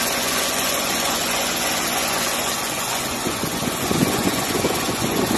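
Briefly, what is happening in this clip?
Outdoor air-conditioner condenser unit running: the compressor and fan make a loud, steady, buzzing hum. This is excessive vibration, which the presenters put down to worn compressor mounts (rubber stoppers) or low compressor oil.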